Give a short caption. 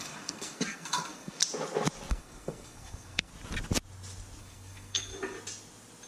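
Scattered metallic clinks and knocks of tools and brake caliper hardware being handled.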